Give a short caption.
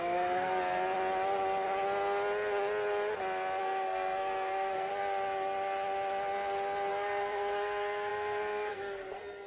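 An engine running at steady revs.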